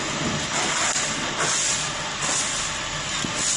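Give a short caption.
Short-handled straw broom sweeping a floor covering.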